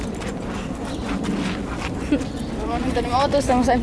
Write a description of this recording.
kids talking about their hideouts